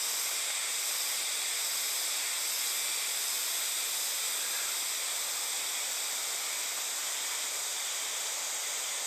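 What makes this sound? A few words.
cicadas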